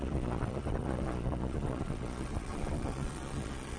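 A motorcycle riding along a road, with wind rushing and buffeting over the microphone and the engine running underneath.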